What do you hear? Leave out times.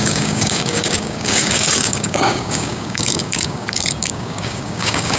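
Crisp loose-leaf lettuce rustling and snapping as it is harvested by hand, with a run of sharp crackles and snaps.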